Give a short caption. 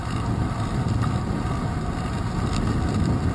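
Steady rumble of a bicycle riding on wet pavement, heard through a handlebar-mounted camera: tyre noise and handlebar vibration with wind on the microphone, and a few sharp clicks or knocks.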